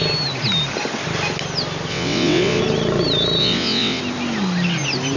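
Spotted hyenas lowing and squealing: faint long low moans that rise and fall in pitch, several overlapping, with short high squeals above them.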